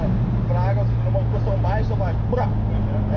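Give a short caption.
VW Golf 7 GTI's turbocharged four-cylinder engine with a stage 1 remap, heard from inside the cabin while driving.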